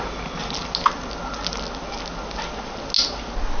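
Kitchen tongs lifting cheesy steak-and-onion filling from a frying pan: a few faint clicks and soft squishes, otherwise quiet. There are two light clicks about a second in and one sharper click about three seconds in.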